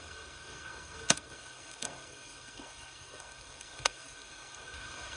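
Metal tongs clack sharply twice against the grill grate and corn cobs while turning grilling corn on the cob, the first clack louder, over a steady faint sizzle from the grill.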